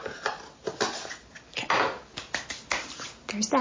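Makeup containers and tools being handled and set down on a counter: an irregular run of light clicks, taps and clatter.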